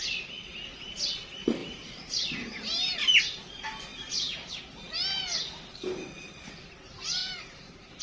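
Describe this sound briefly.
A ginger kitten mewing over and over.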